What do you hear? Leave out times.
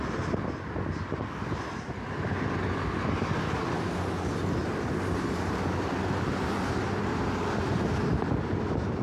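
Steady, loud low mechanical rumble with a droning hum, the sound of heavy vehicle or engine noise.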